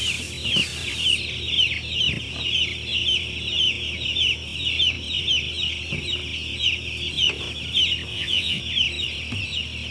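A flock of broiler chicks peeping without pause: many short, high, falling chirps overlapping one another. A high hiss from the litter sprayer runs underneath and stops about one and a half seconds in.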